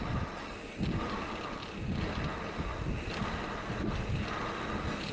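Wind buffeting the microphone of a bicycle in motion, with gusty low rumbling and steady rushing road noise.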